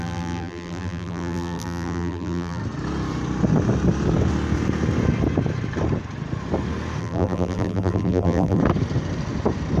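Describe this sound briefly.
Motorcycle engine running as it is ridden, heard from on the bike.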